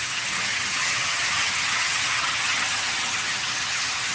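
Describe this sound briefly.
N-gauge model trains, a Kato 283 series and a Tomix KiHa 81/82 set, running on sectional track: a steady hiss of wheels and motors on the rails with a low hum.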